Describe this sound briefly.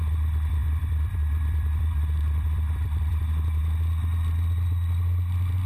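Motorcycle riding steadily at speed, its engine drone mixed with heavy wind rush on a bike-mounted camera's microphone.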